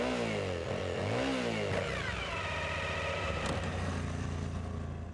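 Motorcycle engine revving up and down twice, then falling in pitch and running steadily, with one sharp click about two-thirds of the way in, before fading out.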